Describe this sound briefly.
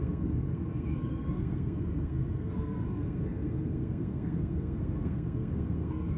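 Steady cabin roar of a jet airliner climbing after takeoff: engine and airflow noise heard from a window seat over the wing. A thin steady whine sits above the roar.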